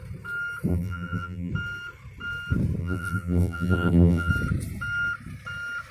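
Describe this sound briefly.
Backhoe loader's reverse alarm beeping steadily at an even rate as the machine backs up, over loud, uneven low rumbling surges from its diesel engine working under load.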